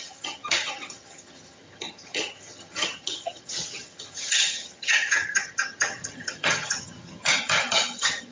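Sleeved trading cards being shuffled and handled by hand: irregular soft flicks and clicks, with a sharper snap about four seconds in and a quick run of clicks near the end.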